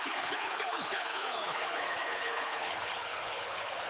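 Basketball arena crowd noise, with sneakers squeaking on the hardwood and the ball dribbling during a crossover in the first second or so.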